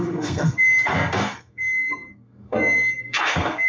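A microwave oven running with a steady hum that stops about a second in, then beeping four times, about once a second, to signal the end of its 30-second heating cycle. Loud bursts of handling noise come between the beeps.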